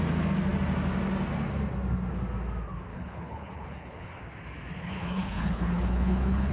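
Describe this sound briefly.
Caterpillar 966G wheel loader's diesel engine running.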